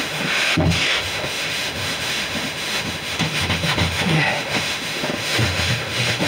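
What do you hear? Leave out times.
A cloth buffing a freshly waxed stripped pine door, a faint rubbing hiss from the strokes.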